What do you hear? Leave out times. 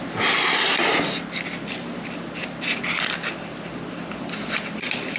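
Plastic housing of an EV charger handle being handled and fitted together: scattered light clicks and taps.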